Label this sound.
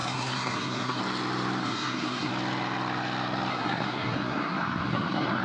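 aircraft engine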